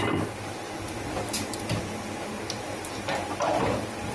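Whole spices frying in hot oil in a metal pot: cinnamon, cardamom, cloves and black peppercorns. A low steady sizzle runs under scattered sharp crackles, with the loudest pops right at the start and about three and a half seconds in.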